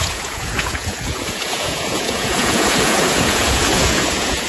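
Small waves breaking and washing over shallow water, swelling louder about halfway through, with wind rumbling on the microphone.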